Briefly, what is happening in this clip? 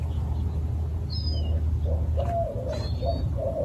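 Backyard birds chirping.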